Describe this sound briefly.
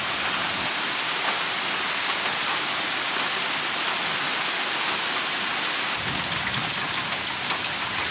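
Steady hiss of falling water, like rain, with scattered sharper drop-like taps.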